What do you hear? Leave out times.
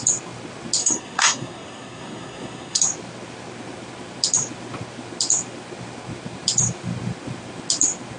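Computer mouse buttons clicking faintly: about a dozen short, sharp clicks at irregular intervals, some in quick pairs.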